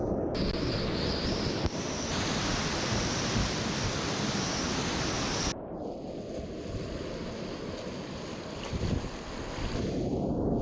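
River whitewater rushing and splashing around a kayak, with wind on the microphone. The rush is loudest through the first half and drops to a softer flow of fast water about halfway through.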